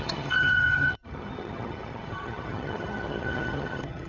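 MRT fare-gate card reader giving one short, high beep as a stored-value transit card is tapped on it, just after a light click of the card. After a sudden cut, steady low background rumble.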